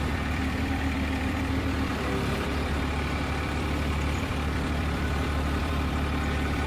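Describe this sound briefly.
Massey Ferguson 5245 tractor engine running while driving.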